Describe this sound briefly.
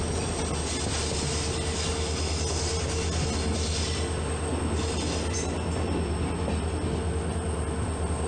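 Express train running, heard from an open coach window just behind its WDP4D diesel-electric locomotive: the engine drones steadily throughout.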